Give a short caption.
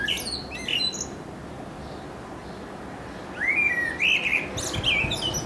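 A male Eurasian blackbird singing: clusters of fluty whistled phrases, each ending in quick high twittering notes, in two bouts.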